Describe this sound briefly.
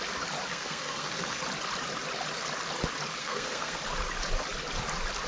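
Small woodland stream trickling faintly and steadily.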